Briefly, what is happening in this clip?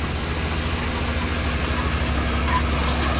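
Diesel engine of a heavy earthmoving machine running steadily, a deep, even drone.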